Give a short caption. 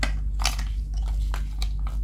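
Irregular small clicks and crackles of the Logitech Marble Mouse's plastic shell and circuit boards being handled and pulled apart by gloved hands.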